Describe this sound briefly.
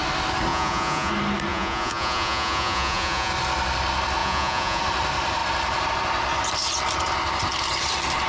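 Heavy diesel engine idling steadily.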